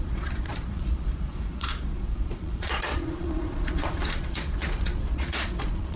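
Plastic clicks and knocks as the rear cover of an HP LaserJet 5200 printer is unclipped and pulled off, with two sharper snaps about three and five and a half seconds in.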